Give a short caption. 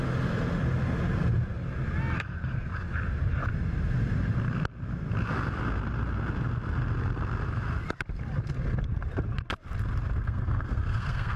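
Steady rushing wind buffeting a skydiver's helmet-camera microphone in freefall.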